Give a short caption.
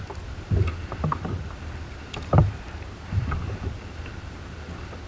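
An anchor and its rope being handled aboard a plastic sit-on-top kayak: irregular knocks and bumps against the hull with light clinking ticks, over water slapping.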